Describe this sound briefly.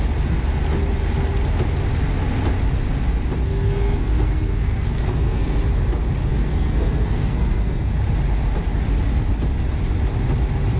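In-cabin sound of a 2009 Subaru WRX S's turbocharged flat-four engine pulling at mid revs, with tyre and road noise from wet tarmac. It is a steady, low-heavy noise.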